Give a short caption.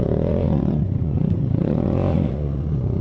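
Kawasaki Z125's small single-cylinder four-stroke engine running along a rough dirt trail, its pitch rising and falling as the throttle is worked.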